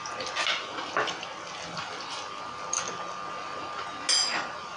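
A spoon tapping and clinking against a mixing bowl a few times as spice powders and paste go in over chicken pieces, with one louder, ringing clink near the end.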